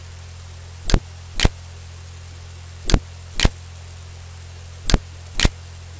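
A steady low electrical hum over faint hiss, broken by pairs of sharp clicks, half a second apart, that repeat every two seconds.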